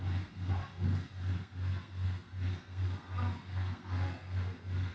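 A steady low hum that swells and fades about three times a second, over a faint even hiss.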